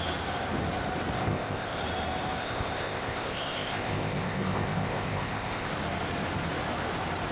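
Steady rush of floodwater flowing across a flooded road, with vehicle engines running in the traffic wading through it.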